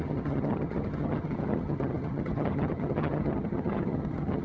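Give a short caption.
Steady rush of wind buffeting the microphone over the road noise of a vehicle driving at speed.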